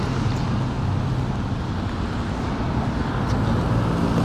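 Steady traffic ambience at a wet city intersection: a low engine hum under an even wash of road noise.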